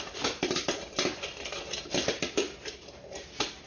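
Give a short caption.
Popcorn kernels popping rapidly inside a hand-cranked Whirley Pop stovetop popper, with the stirring crank turning.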